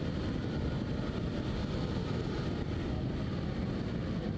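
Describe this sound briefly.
Steady rush of wind and tyre and road noise on a camera taped to the front bumper of a moving Peugeot 206, a dense low rumble with no breaks.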